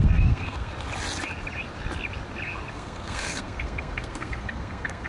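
Coconut husk fibres being torn off with the teeth: short scraping rips about every two seconds, after a low thump at the start.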